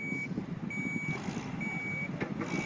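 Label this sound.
reversing alarm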